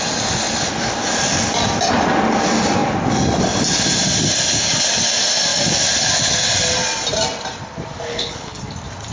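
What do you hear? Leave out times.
Water poured into a steel cooking pot on a small canister gas stove.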